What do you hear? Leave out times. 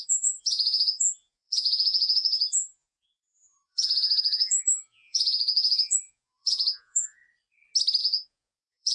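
Male van Hasselt's sunbird (kolibri ninja) singing in 'tembakan' style.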